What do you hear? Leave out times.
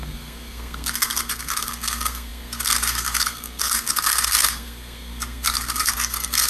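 3x3 speed cube being turned fast: runs of rapid plastic clicking and rattling from the turning layers.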